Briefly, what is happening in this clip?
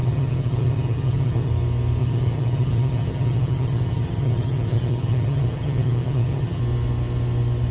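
Steady low hum with a faint even hiss: room tone, with no distinct sound event.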